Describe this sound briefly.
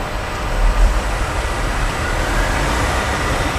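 SBB Re 460 electric locomotive hauling passenger coaches through the station.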